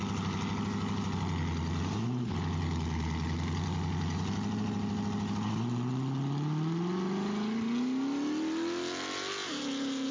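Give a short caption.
Rock bouncer buggy's engine being revved hard under load, its pitch repeatedly swinging up and down as the throttle is worked.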